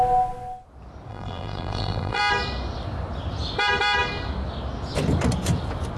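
Car horn tooting to get someone's attention: one short toot, then two quick toots about a second and a half later. A sharp knock near the end.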